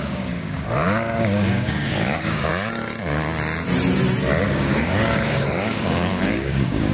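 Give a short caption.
Motocross dirt bike engines revving hard, their pitch rising and falling over and over as the bikes accelerate and back off around the track, with more than one engine heard at once at times.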